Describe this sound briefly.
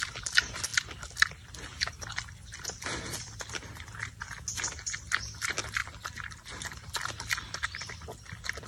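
Young wild pig eating grain off the ground: a faint, irregular stream of small crunching and smacking clicks as it chews and snuffles.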